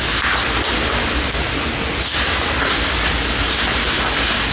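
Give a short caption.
Rustling of clothing and body movement, with scattered small clicks and brief hissy rustles over a steady low room noise.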